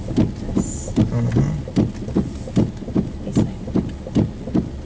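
Inside a car driving on a rain-soaked, flooded street: steady noise of the tyres on the wet road, with a run of sharp taps about three a second.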